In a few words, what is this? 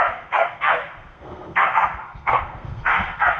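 dog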